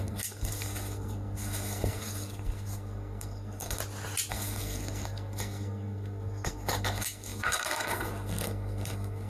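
Small clicks, taps and scratching as a sealed polystyrene box is worked open with a small hand tool. About seven and a half seconds in there is a louder rasping scrape lasting about a second. A faint steady hum runs underneath.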